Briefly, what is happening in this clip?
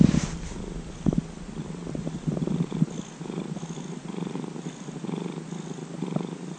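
Orange-and-white domestic cat purring steadily, close up, with a fast low rhythmic rumble.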